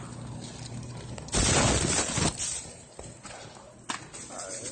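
A loud burst of rustling close to the microphone, starting about one and a half seconds in and lasting about a second, over a steady low hum.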